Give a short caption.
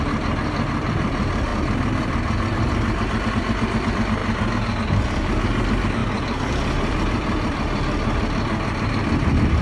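Diesel engine of a Terex TA400 articulated dump truck running steadily at low speed as the truck creeps forward.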